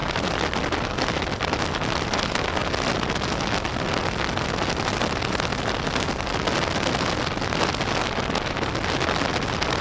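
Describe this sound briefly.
Wind buffeting the microphone over the steady running drone of a SYM maxi-scooter's engine and tyre noise at road speed.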